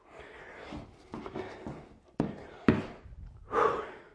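A man breathing hard after exertion, with several audible breaths in and out. There are two short taps about two and a half and three seconds in.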